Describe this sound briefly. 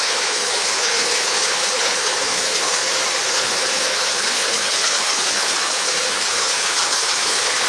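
O-gauge model train running on three-rail track: a steady, even rushing whir with no rhythm or change in level.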